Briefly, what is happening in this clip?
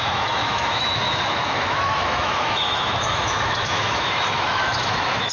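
Steady hubbub of a large hall full of volleyball play: crowd chatter, balls being hit and athletic shoes squeaking on the court floors.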